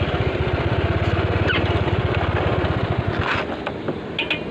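Small motor scooter engine idling with an even putter that fades away about three seconds in, followed by a few light clicks near the end.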